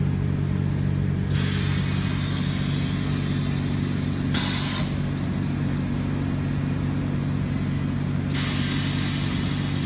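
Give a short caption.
Oxygen-fed ozone generator setup running: a steady low mechanical hum.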